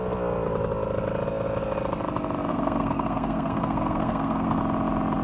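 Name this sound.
ATV engine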